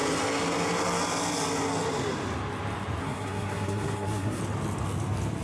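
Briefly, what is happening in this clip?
Drag-racing muscle car engines running and being revved in the staging lanes, the engine note climbing and falling several times, with abrupt changes in the sound where clips are cut together.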